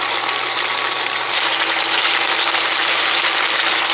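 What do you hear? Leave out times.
Duck meat frying in a pan, sizzling, with stirring.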